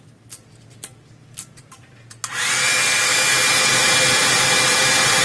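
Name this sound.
hair dryer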